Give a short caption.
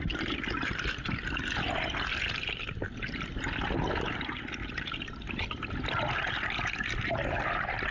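Water rushing and gurgling close around a freediver in the sea, coming in irregular surges.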